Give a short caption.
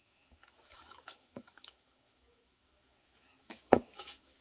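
Spatula scraping sweet potato pie filling out of a metal mixing bowl.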